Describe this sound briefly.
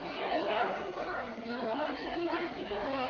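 Women chattering in a crowded hall, several voices talking over one another.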